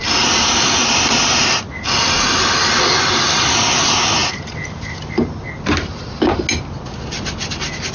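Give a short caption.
Aerosol cleaner sprayed through a straw nozzle onto an old steel radio chassis: several long hisses one after another.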